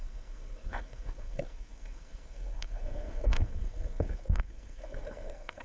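Muffled underwater sound through a camera's waterproof housing held just below the surface: a low rumble of moving water with several sharp knocks and clicks, the loudest about three seconds in.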